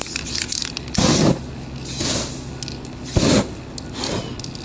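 Aerosol spray-paint can hissing in short bursts over a stencil; the two loudest come about a second in and about three and a half seconds in, the second starting with a sharp click. Flames flare over the wet paint toward the end.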